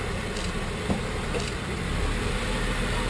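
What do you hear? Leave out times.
Jeep Wrangler JK's engine.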